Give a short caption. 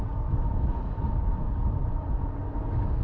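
Wind buffeting the microphone of a moving bicycle: a loud, uneven low rumble.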